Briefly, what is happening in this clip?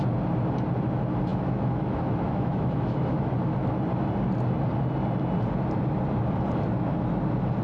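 Steady cabin noise of a Boeing 737-500 in its climb: a constant rumble and hiss from the CFM56 jet engines and airflow, heard from a window seat beside the engine, with no change in level.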